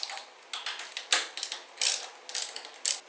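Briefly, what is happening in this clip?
Ratchet wrench clicking in quick runs as the engine mount bolts are turned out.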